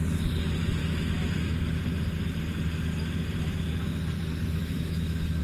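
Mini combine harvester's engine and threshing machinery running steadily with a low, even hum while it cuts a rice crop.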